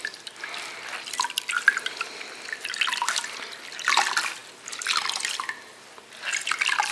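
Water dripping and dribbling from a soaked wool sweater into a stainless steel bowl of wash water as it is squeezed by hand, in about five short spurts.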